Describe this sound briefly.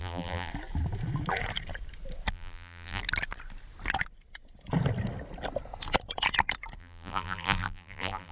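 Underwater gurgling and sloshing of water, broken by many sharp clicks and knocks as spearfishing gear and a speared fish are handled.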